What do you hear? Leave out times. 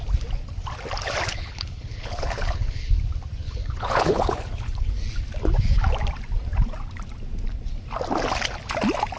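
Muddy shallow water splashing and sloshing in irregular bursts as a person wades and sweeps their hands and arms through it, groping for fish.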